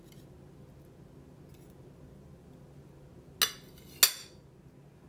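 Metal table knife clinking against a ceramic plate twice, about two-thirds of a second apart, each clink ringing briefly.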